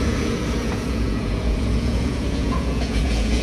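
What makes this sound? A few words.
background rumble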